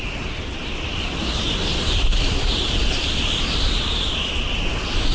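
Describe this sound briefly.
Birds chirping in a continuous, overlapping chorus over a low rumble that swells now and then.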